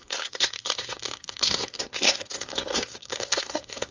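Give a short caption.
Foil wrapper of a 2006 Benchwarmer World Cup Soccer trading-card pack being torn open and crinkled by hand: a dense run of crackles and rips, ending as the cards are pulled out.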